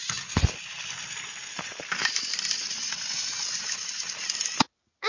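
Plastic toy trains being handled and clattering on a wooden shelf: a steady rustling noise full of clicks, with a loud knock a little over half a second in and more knocks about two seconds in. It cuts off suddenly near the end, and a child's brief voiced sound follows.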